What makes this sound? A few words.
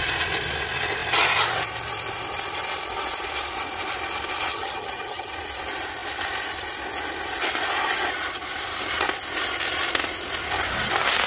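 power tool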